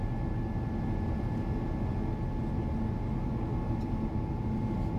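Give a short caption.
Steady roar of a Boeing 777-300ER's GE90 turbofan engine in flight, heard from inside the cabin: a dense low rumble with a few steady whining tones above it.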